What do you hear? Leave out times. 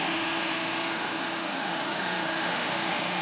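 Gas-engine Craftsman pressure washer running steadily while its high-pressure water jet hisses onto a snowplow blade.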